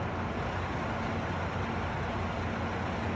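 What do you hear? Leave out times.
KiHa 183 series diesel multiple unit standing at the platform with its diesel engines idling, a steady low hum.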